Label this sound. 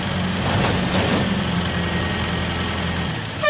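crane engine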